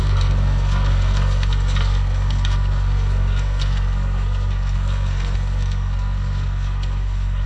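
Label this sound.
tractor engine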